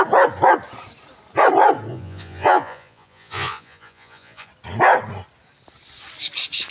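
German Shepherd dog barking in bursts: four quick barks, then a pair, then single barks spaced a second or two apart.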